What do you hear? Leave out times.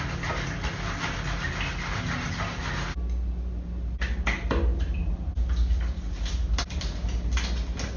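Wet hair being lathered and worked by hand in a small tiled shower.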